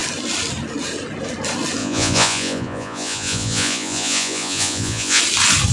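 Plastic and metallic foil gift wrapping crinkling and rustling as it is pulled open and handled, with louder crackles about two seconds in and again near the end.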